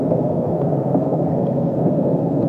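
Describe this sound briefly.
Steady rushing noise inside a car driving along a flooded road: tyres and water spray against the body, with faint scattered ticks.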